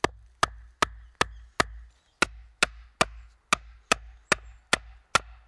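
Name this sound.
hammer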